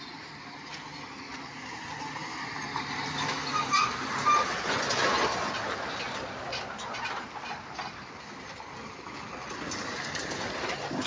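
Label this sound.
truck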